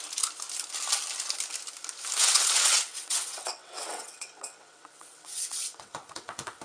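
Wrapping crinkling and rustling as it is peeled off a slab of cookie dough, with a louder burst of rustling about two seconds in, then lighter taps and rustles.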